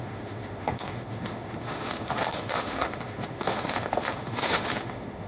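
A sharp click about half a second in, then irregular bursts of crinkling and rustling from materials being handled for a few seconds.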